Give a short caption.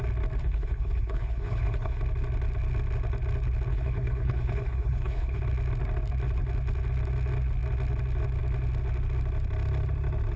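Off-road vehicle engine running steadily while riding along a dirt road, with a heavy low rumble throughout.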